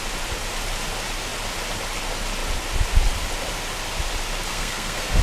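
Steady outdoor rushing hiss with a few low thuds, once in the middle and again near the end.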